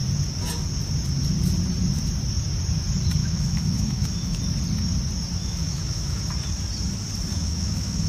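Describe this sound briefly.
Insect chorus: a steady high-pitched trill that does not change, over a low steady rumble, with a few faint clicks.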